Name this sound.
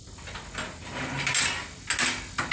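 trailer ramp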